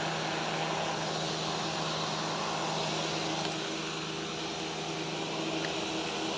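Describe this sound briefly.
Steady running hum from a car's engine bay: the engine idling with the A/C condenser fan running, holding one low tone at an even level.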